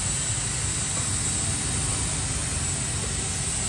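Steady rumble of street traffic and vehicle engines, with no single event standing out.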